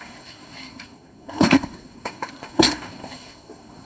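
Two heavy metal clunks a little over a second apart as a pair of 25-pound adjustable plate dumbbells are set down, with faint rustling around them.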